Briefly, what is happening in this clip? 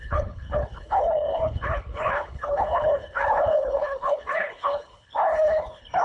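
A pack of beagles baying continuously on a rabbit's trail: many overlapping short barks from several dogs, broken by drawn-out howling bawls that fall in pitch.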